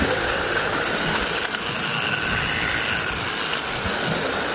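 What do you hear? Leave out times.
EGO battery-powered multi-tool with the hedge trimmer attachment running, its reciprocating blades cutting into a conifer hedge.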